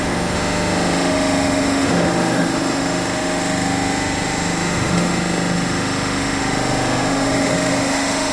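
Electric motor and hydraulic pump of a hydraulic-cylinder brick press running steadily, with an even hum and a fast, regular rattle.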